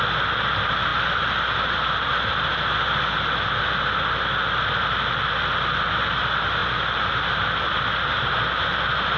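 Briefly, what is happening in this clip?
Steady, even hiss from a live nest-cam's outdoor microphone, with a faint low rumble underneath and no calls or distinct events.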